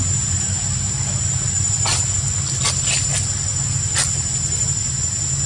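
Insects droning steadily on one high-pitched tone, with a few brief clicks about one and a half, two and a half and three and a half seconds in.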